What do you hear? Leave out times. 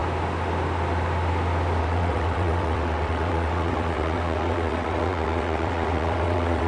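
Bombardier Q400 cockpit noise in cruise: its two Pratt & Whitney PW150A turboprops and six-blade propellers give a steady low drone over a constant hiss, unchanging throughout.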